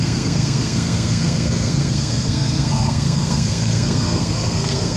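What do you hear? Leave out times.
Steady low hum of a motor running, over even outdoor background noise.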